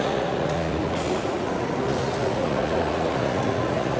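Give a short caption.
Table tennis rallies: a celluloid ball clicks sharply off rackets and the table.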